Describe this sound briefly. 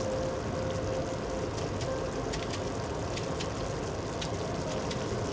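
Tomato sauce simmering in a frying pan, a steady bubbling hiss.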